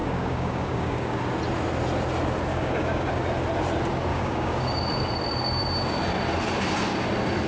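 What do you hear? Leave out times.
Steady low hum of background traffic and machinery.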